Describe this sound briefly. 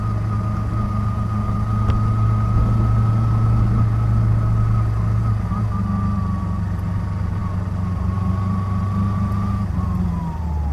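Kawasaki Ninja 250's parallel-twin engine heard from the rider's seat, running at a steady cruise with a high whine that follows engine speed.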